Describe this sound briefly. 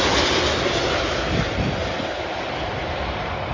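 Airbus A330 twin-engine airliner passing low on final approach with its landing gear down.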